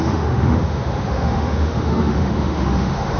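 Steady low background rumble with a faint even hiss above it.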